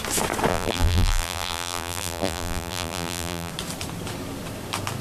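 Rustling and crinkling handling noise with scattered clicks and a dull thump about a second in: a black cat's body brushing against the camera.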